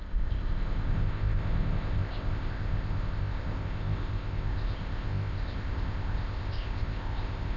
Keelung, Taiwan - Train traveling through
Train traveling through, Sony PCM D50 + Soundman OKM II
台北市 (Taipei City), 中華民國